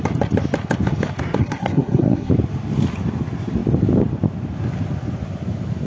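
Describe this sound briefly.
Water swishing and sloshing in a plastic gold pan as a black-sand concentrate is panned by hand.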